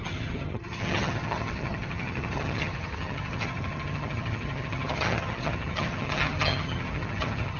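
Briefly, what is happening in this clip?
Automated side-loader garbage truck's diesel engine running as its hydraulic arm lifts, dumps and sets down a cart.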